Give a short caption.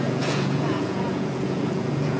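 An engine running steadily at idle, a low even hum.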